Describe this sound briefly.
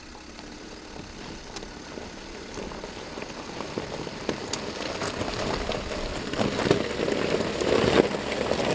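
SUV driving onto a gravel riverbank.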